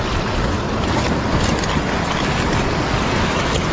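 Ocean swell surging and washing over a rock ledge, a steady rush of foaming water, with low wind rumble on the microphone.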